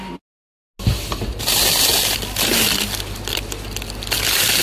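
Loud crinkling and rustling close to the microphone, coming in waves, after a half-second gap of complete silence near the start.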